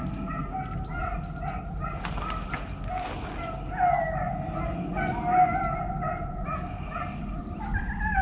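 A pack of beagles baying, overlapping long wavering howls as the hounds run a rabbit's scent trail. A low wind rumble lies underneath.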